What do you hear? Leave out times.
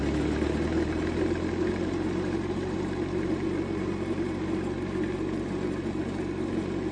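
An engine running steadily.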